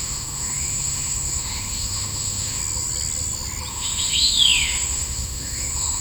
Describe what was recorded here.
Bird sounds, Binaural recordings, Sony PCM D100+ Soundman OKM II